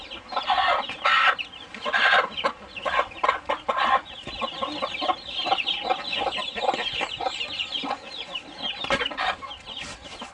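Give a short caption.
Chickens clucking as they feed on scattered cabbage leaves: a steady run of short calls.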